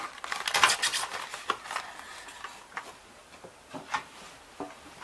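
Handling sounds as a plastic model locomotive is worked out of its polystyrene packaging tray: scraping, rubbing and small clicks, busiest in the first two seconds, then a few scattered knocks.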